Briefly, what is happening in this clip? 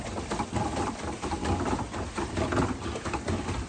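Pedal boat's paddle wheel churning and splashing the water as it is pedalled, with wind rumbling on the microphone.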